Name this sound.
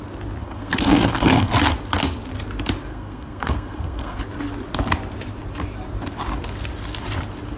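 plastic wrap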